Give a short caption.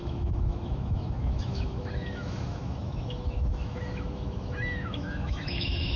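Birds chirping and calling.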